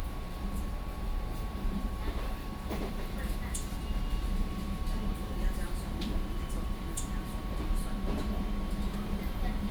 inside the Trains, Sony PCM D50 + Soundman OKM II
桃園縣 (Taoyuan County), 中華民國